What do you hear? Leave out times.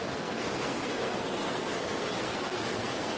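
Steady rushing of river water, an even hiss with no rhythm, broken by a few very brief dropouts.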